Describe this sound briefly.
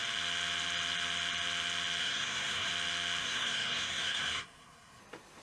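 Small internal sample pump of a MultiRAE Benzene gas monitor running with a steady, faint hum as it draws air through the benzene tube during a measurement.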